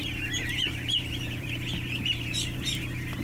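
Many ducklings and goslings peeping together, a dense chatter of short high peeps, over a steady low hum.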